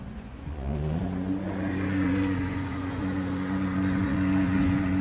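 An engine or motor starts up about half a second in, its pitch rising over about a second, then runs steadily at a constant pitch.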